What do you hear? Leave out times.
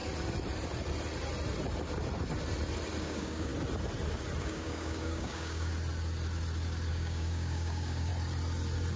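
Engine of a moving vehicle running steadily, heard from inside the cab with wind and road noise.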